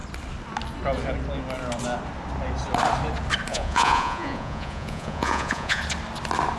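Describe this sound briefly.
Pickleball paddles striking a hard plastic ball: a string of sharp pops through the rallies.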